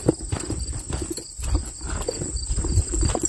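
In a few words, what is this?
footsteps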